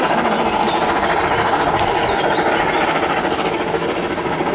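Double-headed steam train, locomotives 70 083 and 41 018, approaching under steam: a steady, fast-pulsing running noise of exhaust and wheels on the rails.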